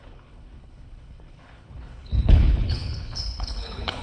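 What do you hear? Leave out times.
Table tennis play on a wooden sports-hall floor.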